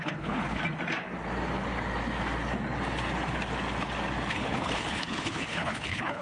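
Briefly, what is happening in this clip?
Excavator's diesel engine running steadily under load while its bucket crushes and breaks up a wrecked white hull and debris, with repeated irregular cracking and crunching.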